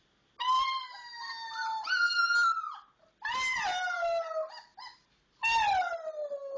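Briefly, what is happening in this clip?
A baby wolf pup howling: four high howls with short pauses between them.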